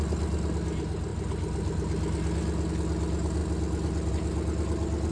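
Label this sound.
vehicle engine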